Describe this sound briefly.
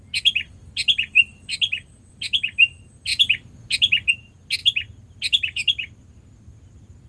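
Sooty-headed bulbul calling.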